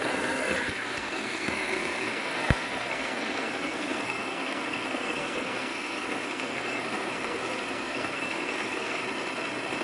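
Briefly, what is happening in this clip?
Motorized plastic toy gear set running: a small electric motor turning meshing plastic gears, a steady whirring clatter.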